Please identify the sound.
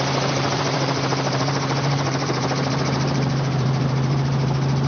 Sound effects > Other mechanisms, engines, machines
Helicopter fly
Recorded inside ( back seat ) of a Robinson helicopter with the doors off. Recording taken from both sides.
chopper, flying, heli, helicopter